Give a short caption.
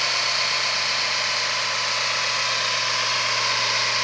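Diesel pickup truck engine held at high revs in a stationary burnout, its rear tires spinning and squealing.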